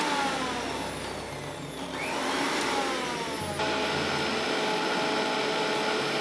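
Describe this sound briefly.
Preethi mixer grinder motor running loudly, blending a mango mixture in its plastic jar.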